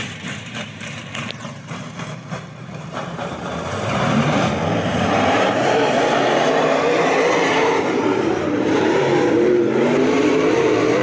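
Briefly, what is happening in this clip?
A pack of dirt late model race cars running around a dirt oval, their V8 engines' pitch rising and falling as they rev through the turns.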